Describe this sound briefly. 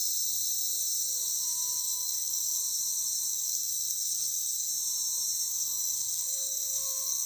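Steady, shrill chorus of forest insects, several high buzzing bands going on without a break.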